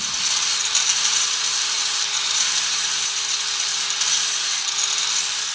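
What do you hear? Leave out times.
A forge burner runs steadily.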